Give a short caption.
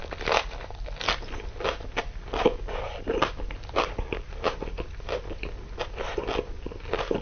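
A person chewing and crunching mouthfuls of lettuce-wrapped stir-fried rice vermicelli with fried tofu, a steady run of crisp crunches and smacking bites.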